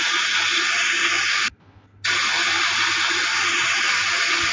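A steady hiss, like running water or steam, that cuts out for about half a second a little under two seconds in, then resumes.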